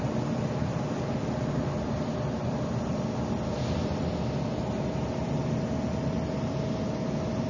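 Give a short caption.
Steady, loud drone of heavy machinery, with one constant whine running through it.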